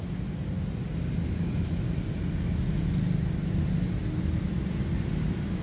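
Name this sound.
road traffic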